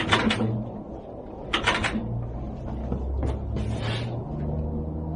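A few separate metallic clicks and knocks as the choke and controls on a 1949 Farmall Cub tractor are set before a cold start, over a low steady hum.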